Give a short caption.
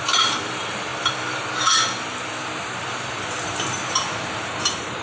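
Metal cylinder liners clinking against the cast engine block of an 855 tractor engine as they are handled and set into the bores.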